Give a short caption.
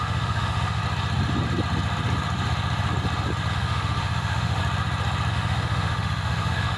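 Engine of a trailer-mounted portable sawmill running steadily.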